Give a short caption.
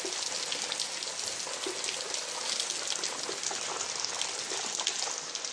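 Heavy rain falling on wet brick paving.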